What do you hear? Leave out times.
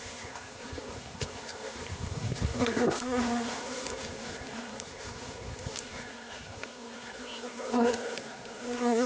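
Honeybees buzzing around an open hive: a steady hum.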